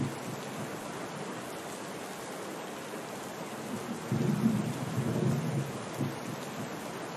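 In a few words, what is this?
thunderstorm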